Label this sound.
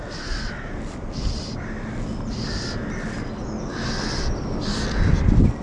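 bird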